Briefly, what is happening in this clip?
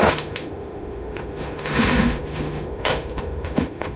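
Unboxing sounds of a new espresso machine: cardboard packing and plastic wrap rustling and crinkling in irregular bursts, with a few sharp knocks of parts on the table.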